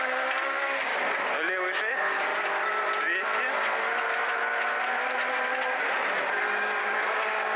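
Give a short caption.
VAZ 2108 rally car's four-cylinder engine running hard, heard from inside the cabin, its pitch falling and climbing again several times as the driver lifts off and changes gear.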